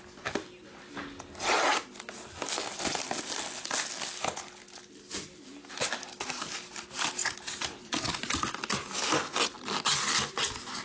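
Hands tearing open a sealed trading-card box and crinkling the black foil card pack inside. There is a loud tear about one and a half seconds in, then a run of short rustles and crinkles that gets busier near the end.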